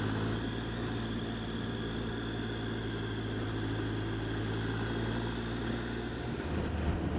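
Triumph Street Triple 675's three-cylinder engine running at steady cruising revs in sixth gear, heard from the rider's helmet camera. The engine note shifts lower about six and a half seconds in.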